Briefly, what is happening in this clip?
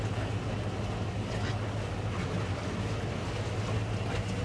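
Towboat's engine running steadily under way, a constant low drone, with water rushing past the hulls of the two boats tied alongside and a few light knocks.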